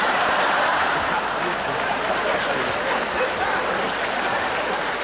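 A large audience laughing and applauding, loudest at the start and slowly dying down.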